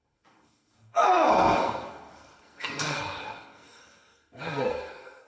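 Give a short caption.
A man gasping for breath during and after a hard chest fly set.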